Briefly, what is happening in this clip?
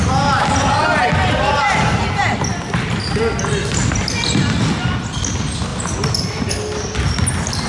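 Youth basketball game in a large gym: the ball bouncing on the hardwood court amid many short knocks, with players and spectators calling out over the sound.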